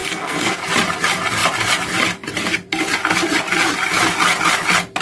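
Wire whisk stirring dry semolina mix in a bowl: a continuous gritty scraping, broken by brief pauses about two and a half seconds in and twice near the end.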